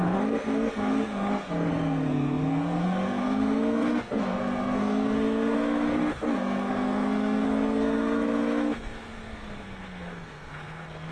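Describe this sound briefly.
Race-prepared car's engine, heard from a bumper-mounted camera, accelerating hard through the gears: the pitch climbs, breaks sharply at each upshift and climbs again, several times over.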